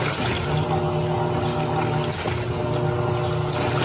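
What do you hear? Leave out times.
Electrolux LAC17 top-load washing machine agitating: a steady motor hum with water and clothes sloshing in the drum.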